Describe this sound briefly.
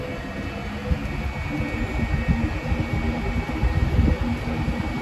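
Steady mechanical hum and low rumble of airport terminal machinery, including a running moving walkway, with a faint steady whine.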